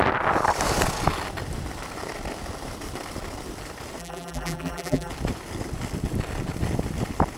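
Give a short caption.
Skis sliding and carving on packed piste snow.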